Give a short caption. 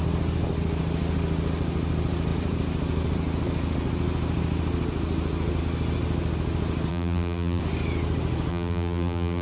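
An engine running steadily with an unchanging low drone.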